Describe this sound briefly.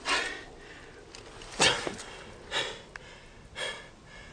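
A man's heavy, ragged breathing.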